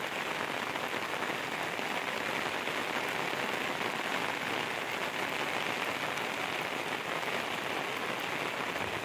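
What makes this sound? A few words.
rain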